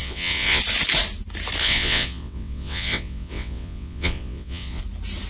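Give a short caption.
Irregular scratchy, rustling strokes with a few sharp clicks.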